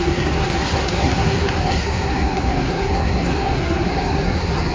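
Concrete pump's engine running steadily with a constant low hum while it pumps concrete through the hose.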